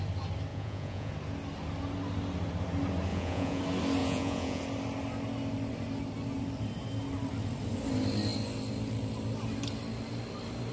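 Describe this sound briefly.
A motor vehicle engine running steadily.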